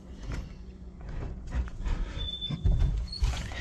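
A sliding patio door being moved, with small clicks and knocks and two low thumps about three seconds in.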